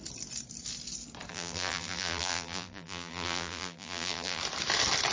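Crinkly packaging being handled and opened: an irregular run of crinkling and rustling that gets loudest near the end.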